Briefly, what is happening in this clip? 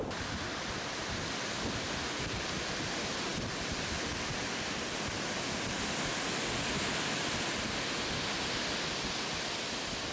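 Sea surf breaking on a sandy beach: a steady rushing wash of waves, with wind buffeting the microphone.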